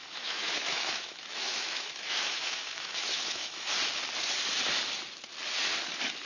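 Footsteps crunching through forest-floor leaf litter at a steady walking pace, about one step a second.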